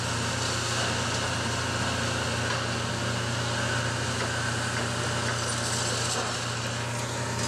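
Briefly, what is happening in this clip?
Long-reach demolition excavator's diesel engine running steadily while its hydraulic crusher jaws break up reinforced-concrete floors, with scattered cracks and crashes of breaking concrete and falling rubble and a few brief high squeals.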